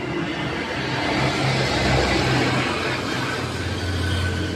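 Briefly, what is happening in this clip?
Road traffic passing on a wet street: motorcycle tricycles, a jeepney and cars driving by.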